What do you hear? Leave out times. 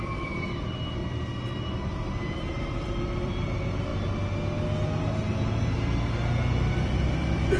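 MAN NL223 city bus heard from inside the cabin while driving: a steady diesel drone, with whining tones from the engine and driveline that fall and rise in pitch as the bus slows and picks up speed.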